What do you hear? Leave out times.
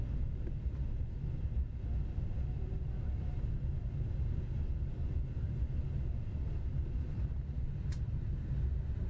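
Steady low rumble inside the cabin of a moving Shinkansen bullet train, with a few faint clicks.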